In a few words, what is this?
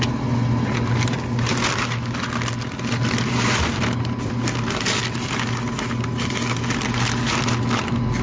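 paper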